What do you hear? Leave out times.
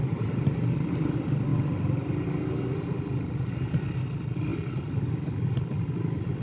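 Motorcycle engine running on the move under a steady mix of engine and road noise.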